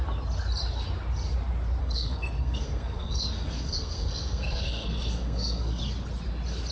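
Small birds chirping faintly, short high calls scattered throughout, over a low steady rumble.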